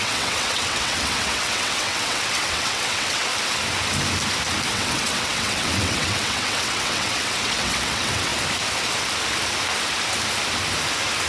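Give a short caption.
Steady rain pattering on garden foliage and a wet flagstone patio.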